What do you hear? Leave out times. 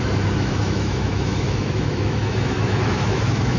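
Steady low mechanical rumble, an even background hum with no separate events.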